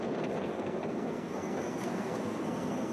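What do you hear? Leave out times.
Inside a Siemens Combino low-floor tram running along a city street: a steady rumble of wheels on rail.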